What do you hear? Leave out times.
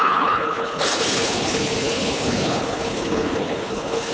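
Subway train at the station platform.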